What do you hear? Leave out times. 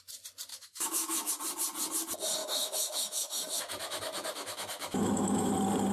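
Rough, rapid rubbing and cutting on wood in several stretches, ending with a drill press bit cutting into a wooden hacksaw handle.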